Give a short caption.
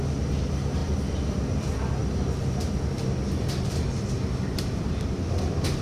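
Cabin noise inside a 2018 Hometown Trolley replica trolley bus as it runs: a steady engine hum and rumble with road noise, and sharp clicks from the cabin now and then.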